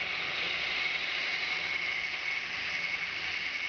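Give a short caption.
Model trains running on a layout: a steady whir of small motors and wheels rolling on the rails, with a high whine over a low rumble.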